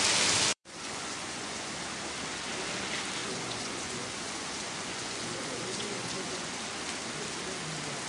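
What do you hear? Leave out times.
Heavy rain falling, a steady loud hiss.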